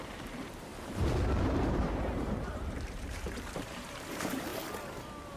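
Storm at sea: a sudden deep rumbling crash about a second in, fading over the next couple of seconds, over a steady wash of wind and rough water.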